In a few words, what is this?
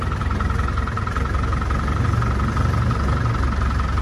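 boat engine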